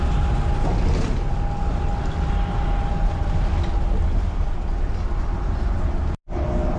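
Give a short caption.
Motorhome driving at road speed, heard from inside the cab: a loud, steady drone of engine and tyre noise with a faint steady whine.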